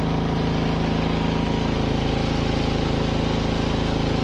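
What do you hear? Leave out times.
The Biltema CST 7113 snowblower's 375 cc Loncin single-cylinder four-stroke engine running steadily, with small shifts in pitch.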